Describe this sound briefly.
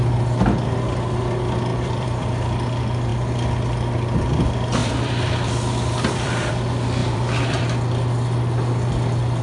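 Honey-extracting machinery running with a steady low hum.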